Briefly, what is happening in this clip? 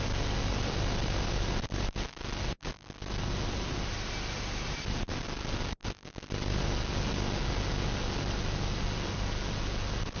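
Loud steady static hiss with a low electrical hum underneath, cutting out briefly several times.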